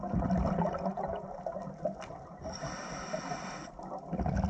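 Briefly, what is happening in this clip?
Scuba diver breathing through a regulator underwater: a hissing inhale through the regulator.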